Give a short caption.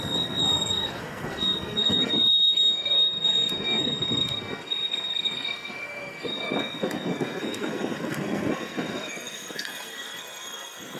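Railway passenger cars rolling slowly past, steel wheels clacking on the rails and squealing. Short high squeals come and go.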